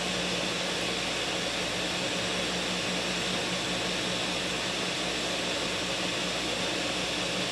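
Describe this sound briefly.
Ninja countertop blender running steadily through a thick green smoothie of frozen strawberries and leafy greens: an even motor whir with a constant low hum. It is given a long blend because the thick mix gave it trouble.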